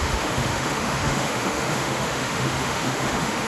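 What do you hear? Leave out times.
A shallow stream rushing over stones, a steady wash of running water.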